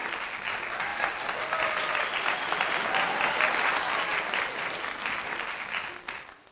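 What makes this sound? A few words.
applause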